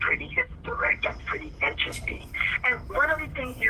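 A man's voice talking over a telephone line played through a speaker, with the thin, narrow sound of a phone call.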